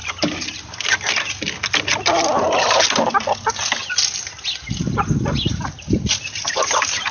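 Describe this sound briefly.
A flock of hens and a rooster clucking close by, with many short clicks and scratches as they peck and scratch at greens.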